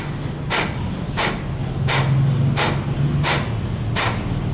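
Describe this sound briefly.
Kapalbhati breathing.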